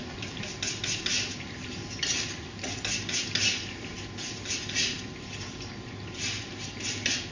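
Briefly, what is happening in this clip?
Flexible steel painting knife mixing and spreading oil paint on a palette: quiet, irregular short scrapes and light taps of the blade against the palette surface.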